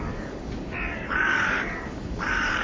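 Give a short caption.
A crow-like bird cawing: about seven caws in a row, over a steady rush of noise.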